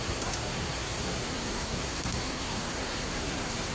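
Computer mouse button clicked twice, each click a quick press-and-release pair, against faint hiss.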